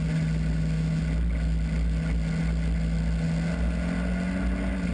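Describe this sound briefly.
Hobby stock race car engine running hard at racing speed, heard from inside the cockpit over a heavy low rumble.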